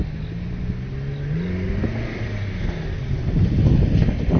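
A vehicle's engine or motor drone rising in pitch from about one to two and a half seconds in, over a low, gusty rumble of wind on the microphone.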